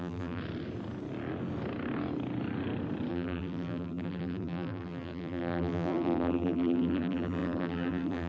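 Motorcycle engines droning steadily together, swelling louder about five and a half seconds in.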